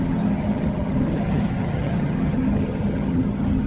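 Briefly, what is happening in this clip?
Scania N230UD double-decker bus heard from inside while under way: its five-cylinder diesel keeps up a steady low drone, with the engine pitch rising and falling several times as the bus accelerates and changes gear.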